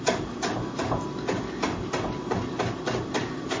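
Kitchen knife rough-chopping fresh Italian parsley on a wooden cutting board: a steady run of sharp taps, about three a second.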